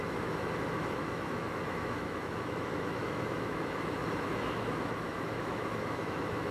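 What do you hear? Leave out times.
Electric multiple-unit commuter train running slowly as it approaches the platform, a steady running noise with a faint constant hum.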